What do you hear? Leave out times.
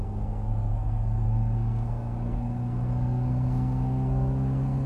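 Alfa Romeo Giulia 1300 TI's twin-cam four-cylinder engine heard from inside the cabin while driving.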